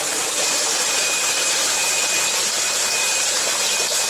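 Water from Dutch bucket drains falling and trickling into an aquaponics sump tank in a steady splash. A faint high tone comes and goes over it.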